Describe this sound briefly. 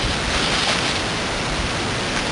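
Soft rustling with a few sharp crackles: a coil of plastic maple sap tubing being rolled out over dry leaves.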